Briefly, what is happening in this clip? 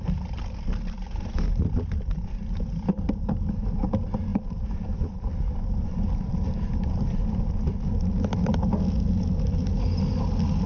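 Steady low rumble of wind on the on-board camera's microphone while a cyclocross bike is ridden over dirt, gravel and grass, with scattered clicks and rattles from the bike over bumps.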